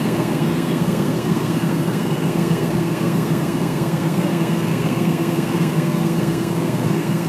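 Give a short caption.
A steady low hum over a faint even hiss, with no distinct bangs or events.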